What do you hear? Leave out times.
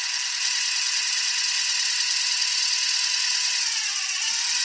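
Panasonic cordless driver spinning a socket on a spring balancer's tension adjuster, winding up the spring.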